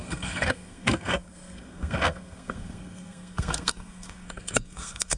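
Steady hum of a switched-on MIG welder under a string of irregular, sharp metallic clacks and short noisy bursts from work at the welding bench.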